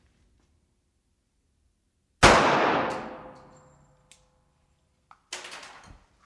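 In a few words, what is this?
handgun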